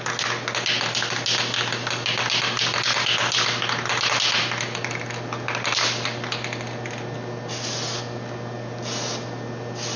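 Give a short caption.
Aerosol spray-paint can hissing in many short bursts, with one longer burst, as paint is sprayed through a bumper stencil.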